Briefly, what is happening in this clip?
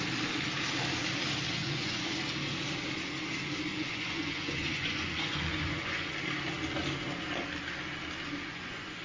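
TT-scale model freight train running on the layout.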